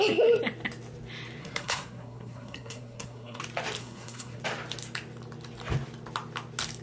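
Scattered small clicks and crinkles of a small cardboard surprise-pack box being worked at by hand while someone tries to open it, over a faint steady hum.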